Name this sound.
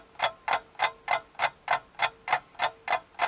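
clock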